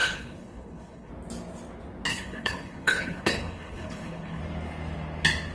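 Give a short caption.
Metal spoons clinking and scraping against ceramic bowls as rice is stirred, about ten separate sharp clinks with short rings, scattered irregularly.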